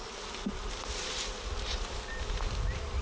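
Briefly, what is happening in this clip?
Many honey bees buzzing steadily around an open hive, a constant hum of several pitches.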